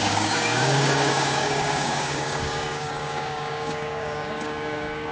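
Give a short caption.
Radio-control biplane's engine and propeller throttling up for the takeoff roll.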